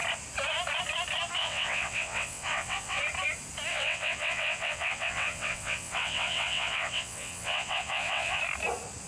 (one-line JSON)
{"title": "青蛙ㄚ 婆的家, Taomi Ln., Puli Township - Frogs chirping", "date": "2015-09-03 20:31:00", "description": "In the bush, Frogs chirping, Small ecological pool\nZoom H2n MS+XY", "latitude": "23.94", "longitude": "120.94", "altitude": "463", "timezone": "Asia/Taipei"}